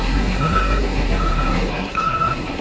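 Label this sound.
backup alarm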